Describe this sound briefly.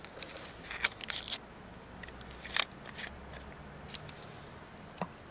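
Thin plastic water bottle crackling and clicking as it is handled, in scattered sharp crinkles, some in quick clusters, over a faint low rumble.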